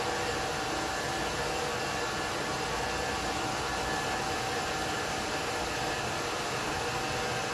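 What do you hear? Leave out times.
Bridgeport milling machine running on a variable frequency drive.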